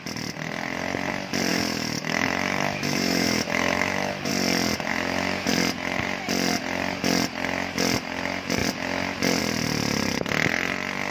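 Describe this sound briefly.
Yamaha Fino 125 scooter's single-cylinder four-stroke engine revved again and again through a gutted ("bobok") muffler, the exhaust note rising and falling with each blip of the throttle.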